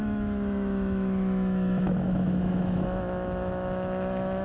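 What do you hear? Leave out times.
Yamaha MT-09 SP's three-cylinder engine through an Akrapovic carbon racing exhaust, under way and changing speed.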